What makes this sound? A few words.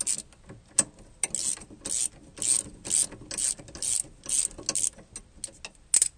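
ratchet wrench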